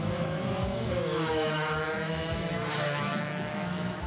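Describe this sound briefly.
Two-stroke racing motorcycles running at high revs as they pass in turn.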